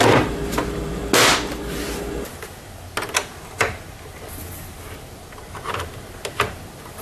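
PlayStation 5 plastic side cover being slid and snapped onto the console, a few sharp clicks with the loudest snap about a second in. After that a few faint clicks as a cable plug is pushed into the back of the console.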